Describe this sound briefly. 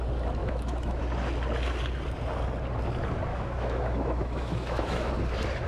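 Boat engine droning steadily, with wind buffeting the microphone and the sea washing against the hull.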